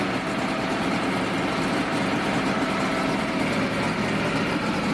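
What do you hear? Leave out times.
Twin-turbocharged Hemi V8 drag-racing engine idling loudly.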